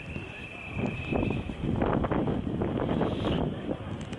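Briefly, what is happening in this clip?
Wind buffeting a handheld phone's microphone outdoors.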